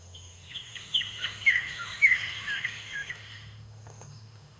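Birds chirping in a quick run of sharp, falling chirps for about three and a half seconds, over a steady high insect drone. A single sharp click near the end.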